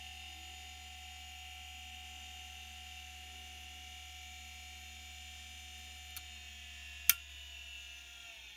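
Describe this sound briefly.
Seagate ST1480N hard drive spinning at speed with a steady whine over a low hum.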